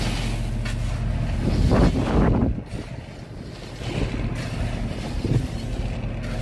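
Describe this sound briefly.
Small engine of a compact tracked dumper running steadily.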